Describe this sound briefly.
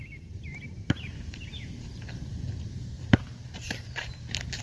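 Basketball bouncing on asphalt as it is dribbled: sharp bangs at irregular intervals, with birds chirping in the background.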